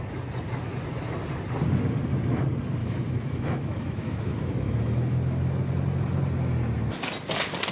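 Vehicle engines running in a steady low drone as a convoy passes. About seven seconds in, this gives way to the crackling and popping of a house fire.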